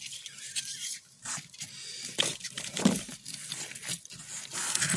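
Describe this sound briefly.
Bark slabs and dry leaf litter handled in a plastic tub: irregular scraping, rustling and the knock of wood pieces against each other and the tub walls.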